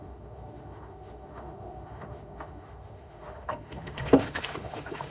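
Socket wrench ratcheting on the drain plug of an RV water heater: faint at first, then a run of irregular metal clicks with one sharper knock about four seconds in.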